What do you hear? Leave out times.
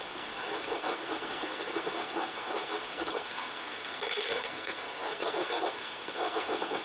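Pencil drawing on paper.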